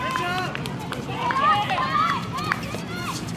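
Handball game in play: players' voices calling and shouting over one another, running footsteps on the court, and a few sharp knocks.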